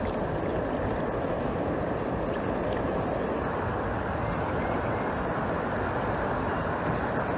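Steady rushing of a river with a good current, heard from a kayak out on the water, with a few faint small splashes.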